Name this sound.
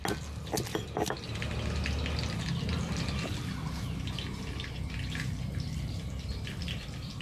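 mortar and pestle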